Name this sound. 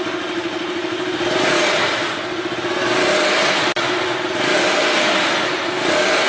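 motorcycle exhaust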